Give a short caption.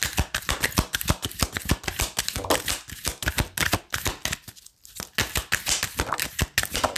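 A deck of tarot cards being shuffled by hand.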